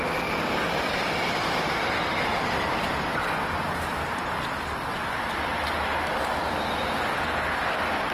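A steady outdoor rushing noise starts abruptly and eases slightly, over a faint low hum.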